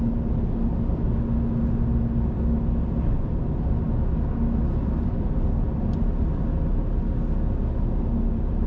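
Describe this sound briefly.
Car on the road: steady rumble of tyres and engine with a constant low hum.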